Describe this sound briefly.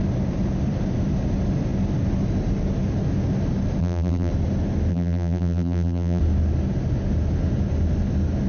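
Cabin noise of an Airbus A320 airliner in flight on its approach: the even rumble of the engines and rushing air, with a steady low hum under it.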